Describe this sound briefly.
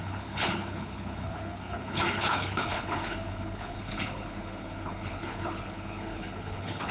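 Small tracked excavator's diesel engine running steadily under load, with frequent clanks and knocks from the machine as it spreads and levels loose earth for a road repair.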